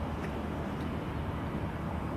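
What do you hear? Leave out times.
Class 66 diesel-electric locomotive's two-stroke V12 engine running steadily as it hauls a freight train, a low, even sound with a few steady low pitches.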